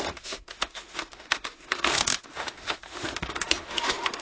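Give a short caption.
Cardboard box and plastic packaging being handled during unboxing: rustling and crinkling throughout, broken by sharp clicks and knocks as parts are pulled out and set on the table.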